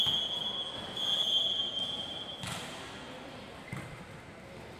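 Referee's whistle blown in one long, steady, high blast of about two and a half seconds, with a short dip about a second in, followed by a single sharp smack.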